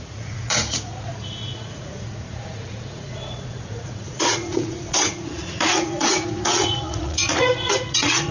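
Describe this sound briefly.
A perforated metal skimmer clinks and scrapes against a metal cooking pot while whole spices fry in hot oil.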